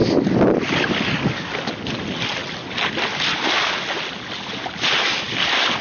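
Wind gusting across the microphone over the rush and wash of choppy water along a wooden gaff cutter's hull under sail in a fresh breeze, with louder spells of hiss from the waves.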